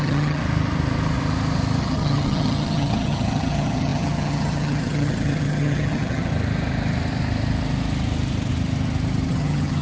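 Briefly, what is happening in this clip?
Small tractor engines running steadily as a line of little antique and garden tractors drives past.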